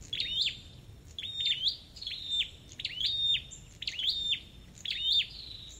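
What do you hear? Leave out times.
A flowerpecker.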